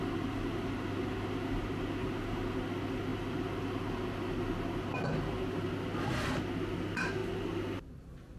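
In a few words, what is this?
appliance hum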